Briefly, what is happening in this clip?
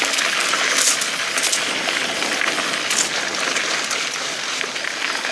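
Mountain bike rolling along a dirt singletrack: a steady rush of tyres on dirt and gravel, with scattered sharp clicks and rattles from stones and the bike.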